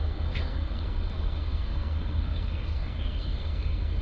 Taitung Station, Taiwan - Outside the station
Outside the station, Birds singing